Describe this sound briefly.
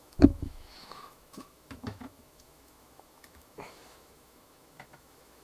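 Plastic Citadel paint pots being handled and set down on a cutting mat.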